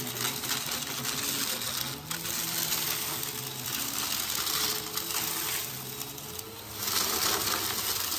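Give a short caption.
Bagless upright vacuum cleaner running on a shaggy rug, sucking up crunchy debris that crackles and rattles into the canister.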